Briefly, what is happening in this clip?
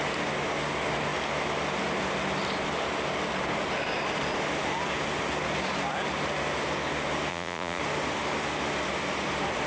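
A steady engine hum, holding even low tones, under a constant wash of noise.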